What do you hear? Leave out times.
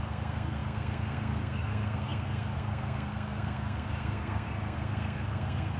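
Steady low hum and hiss of outdoor background, with a few faint, short, high chirps scattered through it.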